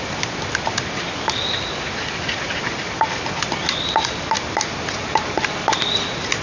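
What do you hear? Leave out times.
Wooden pestle pounding and grinding red chilies in a wooden mortar: irregular knocks, bunched into quick runs at times.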